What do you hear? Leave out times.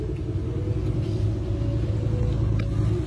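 A motor running with a steady low rumble and a wavering hum above it.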